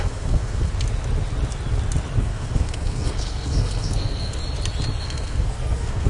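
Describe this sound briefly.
Wood fire crackling with scattered sharp pops under a steady low rumble.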